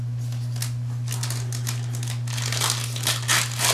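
Foil wrapper of a Select WWE trading-card pack crinkling as gloved hands handle it and open it, in irregular bursts that grow louder in the last second and a half. A steady low hum runs underneath.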